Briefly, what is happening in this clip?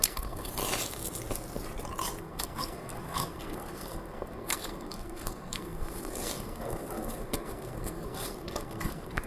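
Close-miked biting and chewing of a large fried sesame ball, its crisp sesame-coated crust crunching and crackling in many small sharp cracks.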